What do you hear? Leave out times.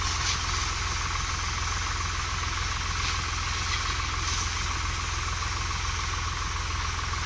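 Swaraj 735 FE tractor's three-cylinder diesel engine running at a steady speed to drive the orchard pesticide sprayer's pump: a constant low drone with a faint steady whine above it.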